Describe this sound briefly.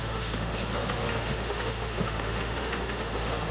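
Large RC Caterpillar hydraulic excavator running, a steady low drone of its motor and hydraulic pump with a thin high whine above it, and scattered short clicks of stones as the arm works.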